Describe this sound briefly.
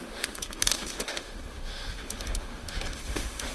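Transition Sentinel alloy mountain bike riding down rocky slickrock singletrack: tyres rolling over rock and grit, with many sharp knocks and rattles from the bike over a continuous low rumble.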